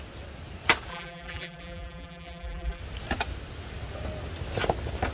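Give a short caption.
Hand tool digging into mud to free a truck's bogged front wheel.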